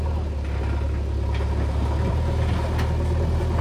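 Diesel engine of a backhoe loader running steadily, a deep continuous hum.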